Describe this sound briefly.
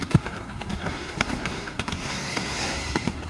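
Hoofbeats of a horse cantering on a sand arena, a running patter of soft muffled footfalls.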